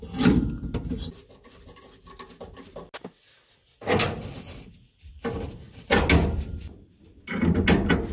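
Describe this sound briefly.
Hand tools working a furnace gas valve off its steel gas pipe.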